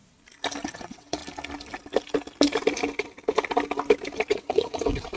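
Soda poured from a can into a metal stockpot: a faint, irregular splashing patter that picks up about halfway through.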